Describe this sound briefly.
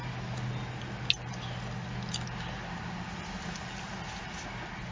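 A person biting into and chewing a steakburger close to the microphone.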